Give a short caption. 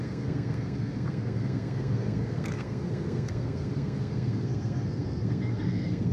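Distant train rumble, a diesel locomotive approaching along the line, with the low rumble growing gradually louder. A few sharp clicks and some short bird-like chirps sound over it.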